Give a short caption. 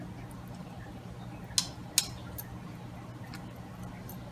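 Light clicks and taps of pieces of raw bell pepper being set into a pan of raw vegetables by hand.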